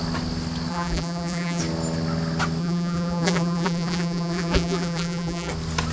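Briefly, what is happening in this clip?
Scattered light clicks and knocks of steps and paws on a wooden dock.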